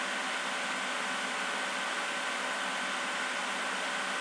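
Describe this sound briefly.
Steady background hiss with a low hum and a faint high tone, unchanging throughout, with no distinct events.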